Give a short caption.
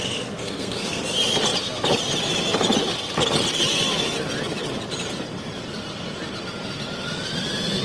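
Electric RC monster trucks racing on dirt.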